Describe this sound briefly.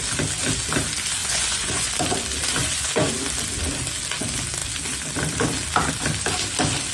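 Ground pork for hubad longganisa sizzling in a wide non-stick frying pan over lowered heat while a spatula stirs it, with irregular scraping strokes of the spatula against the pan over a steady sizzle.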